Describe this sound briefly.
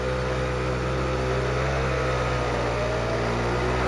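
Kart engine running at fairly low, steady revs as the kart rolls along.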